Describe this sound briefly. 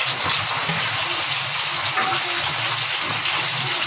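Semolina-coated fish pieces frying in hot oil in a frying pan: a steady sizzle with small scattered crackles.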